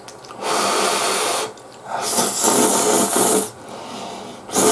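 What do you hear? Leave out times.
A person slurping instant chicken ramen noodles from a cup.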